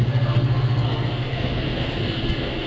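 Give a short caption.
Diesel freight train passing with rumbling wheel and rail noise.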